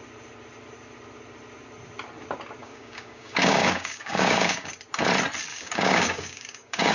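Five pulls on the recoil starter of a McCulloch Mac 110 two-stroke chainsaw, each a loud rasp of about half a second, starting about three seconds in. The engine turns over but does not fire.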